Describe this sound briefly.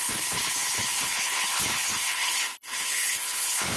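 Handheld rotary power sander with a foam-backed disc grinding against wood: a loud, steady hiss over a motor whine, broken by several abrupt cuts.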